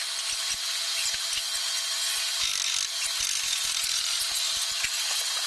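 Aircraft assembly-shop work noise: many quick, irregular clicks and ticks of tools and parts over a steady high hiss and a faint high tone.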